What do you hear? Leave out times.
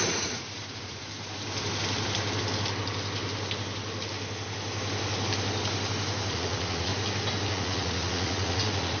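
Heavy diesel engine of a railway track maintenance machine running steadily with a low hum.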